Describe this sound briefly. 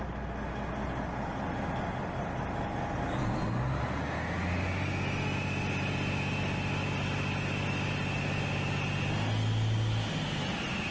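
Remanufactured Detroit Diesel Series 60 inline-six turbo diesel running on a test stand during its break-in run, with a steady turbocharger whine over the engine's hum.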